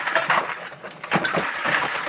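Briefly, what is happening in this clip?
Dillon 650 progressive reloading press being worked.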